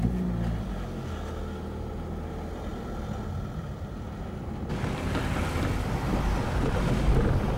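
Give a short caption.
A car pulling away and driving on.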